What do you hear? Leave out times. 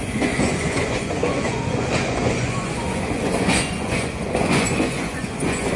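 Passenger trains rolling along, heard from the window of a moving coach: a steady rumble of wheels on rail with irregular clacks as the wheels cross rail joints and points.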